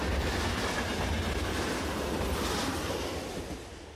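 A train running, a steady deep rumble under a broad rush of noise.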